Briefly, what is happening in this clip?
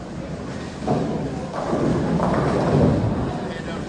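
Bowling alley din: ongoing background voices with a few sharp thuds of bowling balls landing on the lanes and striking pins.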